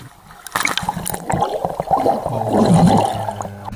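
Lake water sloshing and gurgling around a waterproof camera at the water line as swimmers stroke through it. There is a sharp splash just under a second in, and the churning is loudest about three seconds in.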